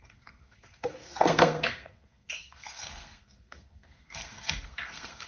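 A few short rustles and knocks from styrofoam takeout containers being handled on a table, the loudest about a second in.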